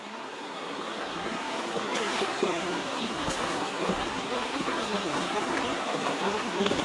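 A shallow, rocky mountain stream running over stones and through small riffles, making a steady wash of moving water.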